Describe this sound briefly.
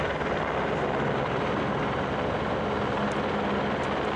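Helicopter running close by, its rotor and engine getting louder as it lifts off and flies across the slope.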